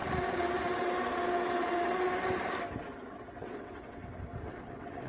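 Electric-converted Ford 9N tractor driving along in second gear: a steady whine from the electric motor and drivetrain, with a lower and a higher note over a running hum. About two and a half seconds in it drops to a quieter hum.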